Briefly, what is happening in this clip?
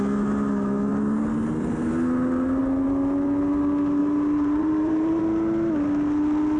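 Triumph Daytona 675R's inline three-cylinder engine running hard at track speed, with wind noise.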